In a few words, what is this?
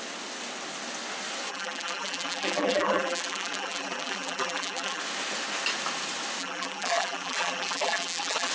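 frying food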